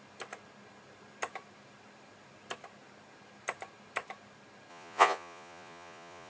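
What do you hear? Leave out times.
Keys on a Macintosh Plus keyboard clicking in short clusters, a few presses at a time with pauses between, as numbers are typed into spreadsheet cells.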